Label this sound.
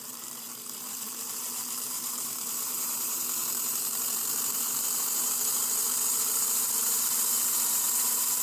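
electric motor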